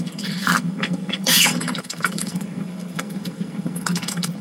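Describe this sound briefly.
Close-miked chewing of beef short rib, with scattered sharp clicks.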